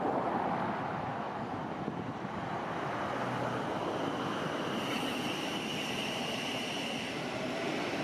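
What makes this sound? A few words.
train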